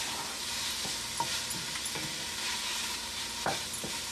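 Vegetarian chicken pieces with onion, garlic and spices sizzling in a stainless steel pot while a wooden spoon stirs them. A few knocks of the spoon against the pot stand out, the loudest near the end.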